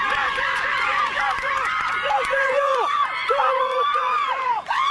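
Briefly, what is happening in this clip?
Sideline crowd yelling and screaming encouragement, many high voices overlapping and loud throughout.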